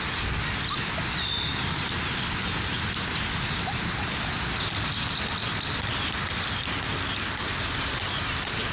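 Four-week-old Alaskan Malamute puppies making faint whimpers and small yips as they play over a steady background hiss, with a run of short clicks and rustles in the second half.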